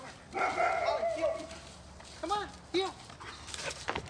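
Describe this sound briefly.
Belgian Malinois puppy barking in short, separate barks.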